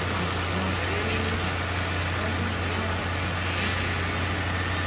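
Small 110cc pit bike engines racing in the distance, revving up and down, over a steady low hum.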